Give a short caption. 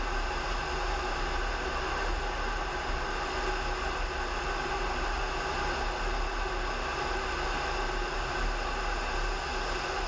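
Military jets in flight heard from on board: a steady, loud din of engine whine and rushing air with several steady high tones.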